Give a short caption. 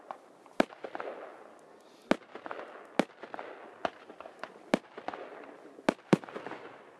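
Aerial fireworks display.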